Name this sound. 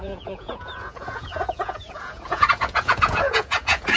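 chicken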